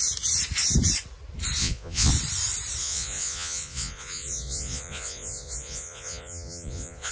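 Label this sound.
spray paint can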